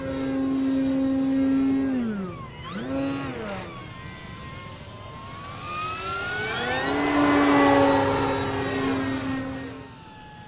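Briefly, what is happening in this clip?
Electric motor and propeller of an FMS PA-18 Super Cub RC plane, a whine that rises and falls in pitch as the throttle is worked through several passes.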